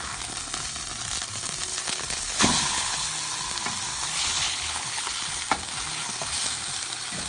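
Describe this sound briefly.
Hot oil sizzling steadily around milkfish frying in a cast-iron skillet. A few sharp scrapes and knocks of the spatula against the pan cut through the sizzle.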